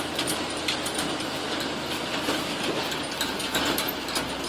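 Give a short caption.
Swamp buggy engine running steadily as the open vehicle drives along a dirt trail, with frequent rattles and knocks from the buggy bouncing over the ground.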